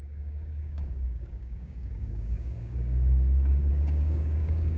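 A car driving: a steady low engine and road rumble that grows louder about three seconds in.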